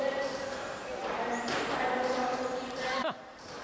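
Electric RC touring cars racing, their motors whining as several steady, overlapping tones. About three seconds in there is one short, loud sound that drops sharply in pitch.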